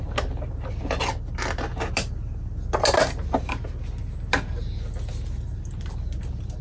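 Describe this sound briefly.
A spatula scraping cherry pie filling out of a tin can into a metal baking pan, with scattered clicks and light knocks of the can and spatula.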